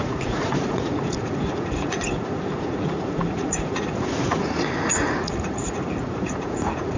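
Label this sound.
nut on stud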